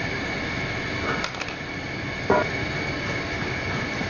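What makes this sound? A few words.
machinery hum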